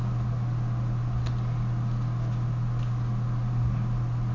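A loud, steady low hum with a faint hiss over it, and a couple of faint ticks.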